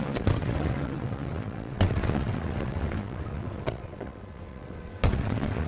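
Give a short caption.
Daytime fireworks display.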